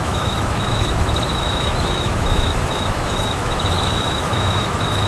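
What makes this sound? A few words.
insect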